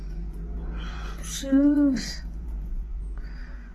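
A person's short wordless vocal sound, rising then falling in pitch, about halfway through, over a steady low hum.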